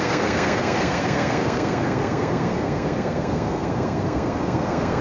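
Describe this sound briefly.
Ocean surf breaking on a sandy beach, a continuous rush of waves that swells and eases as each wave comes in and washes up the shore.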